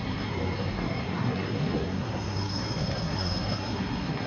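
Singapore East-West Line MRT train running into the platform and braking, with a steady low rumble and thin high-pitched squeals. About halfway through, the squeal jumps to a higher pitch, then dies away near the end.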